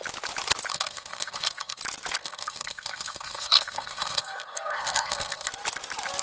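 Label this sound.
notebook discs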